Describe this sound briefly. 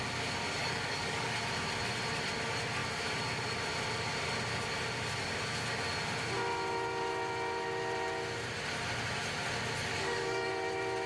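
Burlington Northern diesel freight locomotives running steadily, heard from a vehicle pacing alongside with constant road and wind noise. The locomotive's horn sounds a chord of several notes.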